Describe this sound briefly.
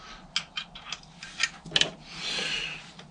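Scattered small metallic clicks and taps as the clutch-arm adjuster on a classic Mini's pre-verto clutch is wound out by hand.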